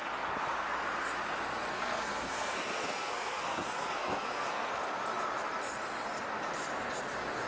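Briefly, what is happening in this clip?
Road and engine noise of a moving car heard from inside it.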